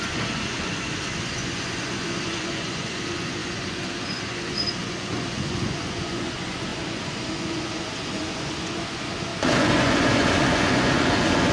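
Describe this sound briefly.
Farm machinery running steadily.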